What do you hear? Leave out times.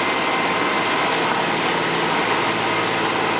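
7¼ inch gauge miniature GP40-outline locomotive running steadily as it hauls the train along.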